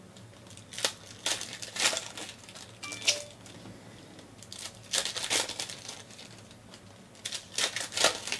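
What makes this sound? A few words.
card pack wrapper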